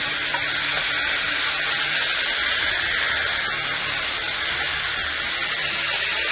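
Thin chicken fillets sizzling steadily on a hot electric grill plate.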